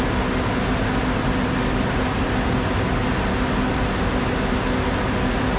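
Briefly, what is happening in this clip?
Heavy diesel engines of a Roadtec asphalt paving machine and a dump truck running steadily as the truck unloads asphalt into the machine.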